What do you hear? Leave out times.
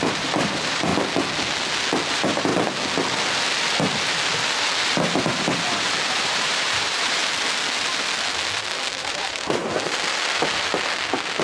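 Fireworks display: a continuous barrage of bangs from bursting aerial shells over dense crackling.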